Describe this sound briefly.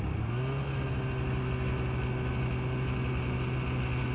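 Two-stroke snowmobile engine running at a steady speed while riding.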